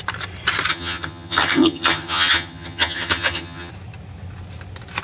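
Patterned cardstock being folded along its score lines and pressed together by hand into a small taped box, giving scattered crisp paper crackles and clicks.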